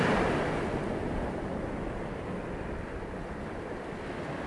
Longboat Key Beach, Longboat Key, Florida, USA - Longboat Key Beach